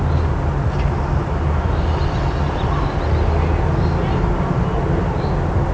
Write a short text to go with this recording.
first sunny, spring day. ambience around the apartment buildings. kids playing, small planes flying by, increased bird activity. a construction site emerged close to the housing estate. new buildings are being build. you can her the excavators and big trucks working. (roland r-07)